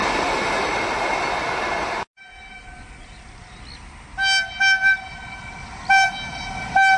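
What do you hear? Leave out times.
An Indian Railways train running past.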